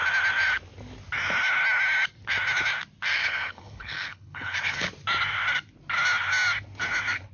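Cockatiel giving a steady series of harsh, raspy calls, about one a second, each up to nearly a second long with short gaps between.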